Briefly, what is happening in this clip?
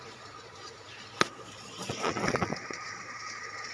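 Spatula stirring diced vegetables in a kadai, mixing in the salt.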